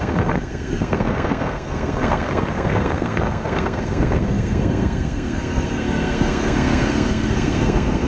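Four-wheeler (ATV) engine running steadily, mixed with heavy wind rumble on the microphone.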